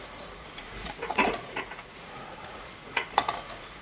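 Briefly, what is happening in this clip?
Eggs being set one by one into a stainless steel pot of water: light, irregular clicks and knocks as the shells touch the pot and each other.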